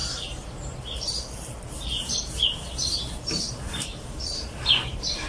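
Small birds chirping faintly in the background, scattered short calls, some falling in pitch. A soft knock of a knife against a wooden cutting board comes a little past three seconds in.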